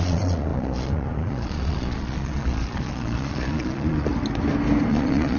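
Axial SCX24 micro RC crawler's small electric motor and gears whirring as it crawls over rocks, under a low rumble of wind on the microphone. The whir grows stronger about four and a half seconds in.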